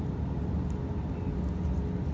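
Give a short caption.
Plastic clicks and clacks of a 3x3 Rubik's cube being turned fast, in bunches of quick turns, over a steady low cabin drone of a vehicle in motion.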